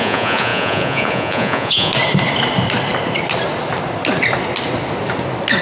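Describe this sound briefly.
Table tennis rallies.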